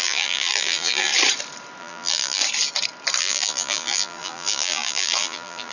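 Plastic trading-card pack wrapping crinkling and crackling as it is torn open and handled, in quick irregular bursts, with a brief quiet pause a little after one and a half seconds in.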